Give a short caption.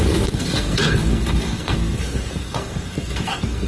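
A slotted metal spatula stirs and scrapes spice masala frying in ghee in a kadhai.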